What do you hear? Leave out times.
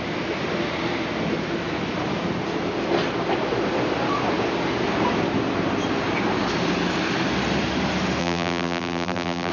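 Diesel city bus running close by at a kerbside stop, over steady city street traffic noise.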